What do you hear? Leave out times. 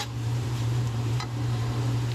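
Metal ladle clicking and scraping against a small wire strainer of annatto seeds dipped in hot oil in a wok, pressing the seeds to colour the oil: irregular metal-on-metal clicks over a steady low hum.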